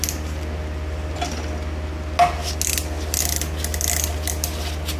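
Screwdriver working the belt-guard screw on a vintage Singer 127 sewing machine head, with small metal clicks and scrapes. One sharp click about two and a half seconds in is the loudest sound, over a steady low hum.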